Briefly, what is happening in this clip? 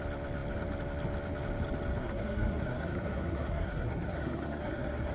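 Small 80cc two-stroke motorized bicycle engine running steadily under way.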